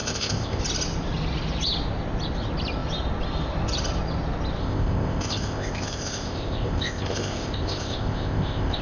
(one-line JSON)
{"title": "Rue Jean Fleuret, Bordeaux, France - The brutalist showpiece 02", "date": "2022-02-12 09:15:00", "description": "Mériadeck is the “post-apocalyptic” concrete district of Bordeaux.\nIt was built in the 1960’s, wiping out a former working-class neighborhood that had become unhealthy.\nIt is part of the major urban renewal programs carried out after the Second World War in France that embraced the concept of urban planning on raised concrete slabs from the 1950s", "latitude": "44.84", "longitude": "-0.58", "altitude": "18", "timezone": "Europe/Paris"}